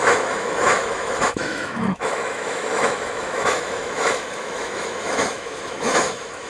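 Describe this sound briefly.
Sound-equipped HO scale three-truck Shay locomotive model.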